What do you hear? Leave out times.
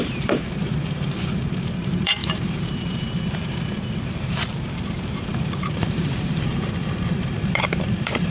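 A knife cutting and carving green bamboo: scattered clicks and scraping.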